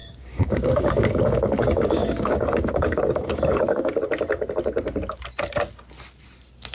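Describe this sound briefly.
Bamboo water pipe (điếu cày) bubbling as smoke is drawn through its water.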